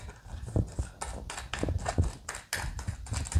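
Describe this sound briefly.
Irregular light clicks and taps of small metal guitar parts, potentiometers and a control plate, being handled on a padded work mat.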